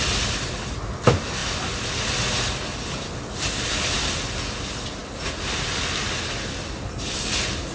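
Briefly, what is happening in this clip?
Intermittent rustling over a low rumble.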